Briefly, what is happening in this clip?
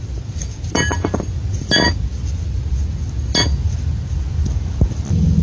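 Rusty steel brake caliper bracket clinking and knocking as it is handled and set down on asphalt: a few separate sharp ringing clinks.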